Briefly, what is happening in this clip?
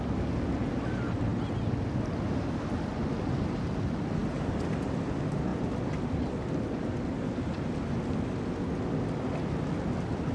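Steady rushing noise of wind buffeting the microphone over waves and surf, with no distinct engine note standing out.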